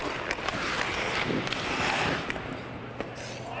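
Ice hockey skates scraping and carving on rink ice, with scattered sharp clicks of sticks and pucks.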